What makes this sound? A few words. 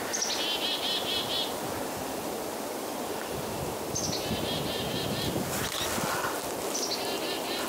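chickadee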